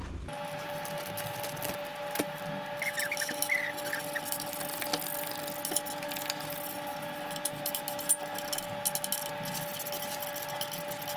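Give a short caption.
Vinyl contact paper crackling and rustling as it is pressed and scraped flat with a plastic squeegee, over a steady two-tone hum.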